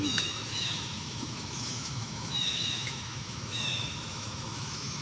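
Three short, high-pitched animal calls, each a flat whistled note, spread through a faint outdoor background.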